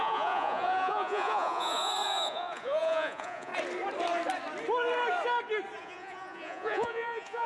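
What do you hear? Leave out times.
Spectators and coaches shouting and yelling over one another throughout.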